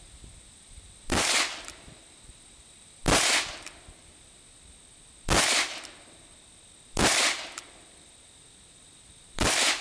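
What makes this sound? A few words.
revolver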